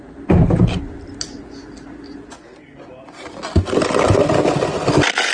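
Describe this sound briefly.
Close handling noises.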